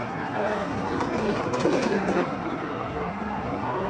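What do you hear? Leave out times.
Street traffic at an intersection: cars driving through the crossing.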